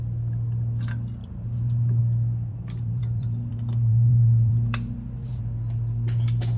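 Sharp metallic clicks and clinks, scattered and irregular, as vise-grip pliers compress and lock a brake-shoe hold-down spring and cup onto a drum-brake backing plate, over a steady low hum.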